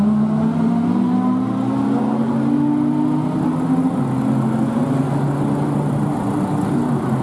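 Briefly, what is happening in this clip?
Several race car engines lapping a circuit at once, their pitches rising and falling as they accelerate, shift and brake, with no let-up.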